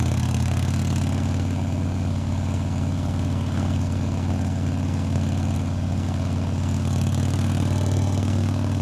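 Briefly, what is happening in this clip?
Motorcycle engine running steadily while riding at road speed.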